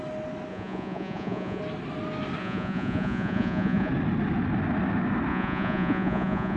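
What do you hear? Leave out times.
Jet airliner taking off under full thrust.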